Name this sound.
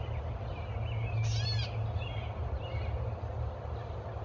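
catbird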